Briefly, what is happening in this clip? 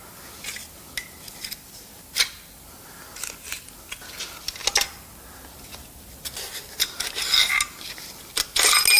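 Connecting-rod cap bolts on a Ford 2.7 EcoBoost V6 being cracked loose with a breaker bar.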